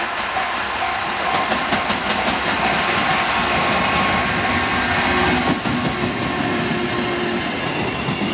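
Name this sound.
freight train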